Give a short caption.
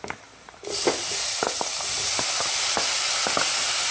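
Garlic, curry leaves and mustard seeds frying in hot oil in a nonstick pan, with a wooden spatula clicking against the pan as it stirs. After a short break.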